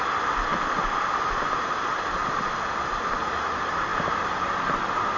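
Steady rushing hiss of outdoor background noise, even throughout.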